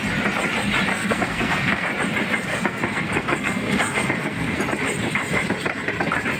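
Pakistan Railways passenger coaches passing through the station at speed close by, steel wheels clattering over the rail joints in a steady, loud rush.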